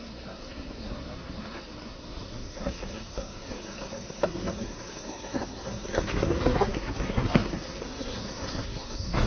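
Mountain bike rolling down a dirt trail: tyres running over loose dirt and the bike knocking and rattling over bumps. The knocking is busiest about five and a half to seven and a half seconds in, with one sharp knock near the end.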